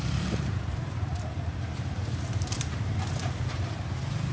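Steady low rumble of passing street traffic, with a few light crackles and rustles of crusty baguette being opened and filled by plastic-gloved hands.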